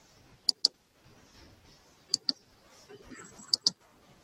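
Computer mouse being double-clicked: three quick pairs of clicks about a second and a half apart, with near silence between them.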